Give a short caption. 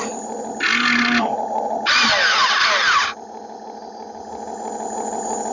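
Excavator machinery working.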